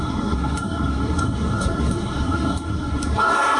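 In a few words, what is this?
train horn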